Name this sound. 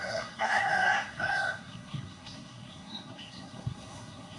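rooster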